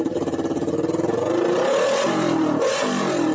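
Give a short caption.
Motorcycle engine through a short GP-style aftermarket racing exhaust, idling steadily.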